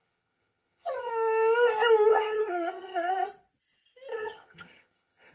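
A dog vocalizing: one long, wavering call with a slight fall in pitch over about two and a half seconds, then a short second call about four seconds in.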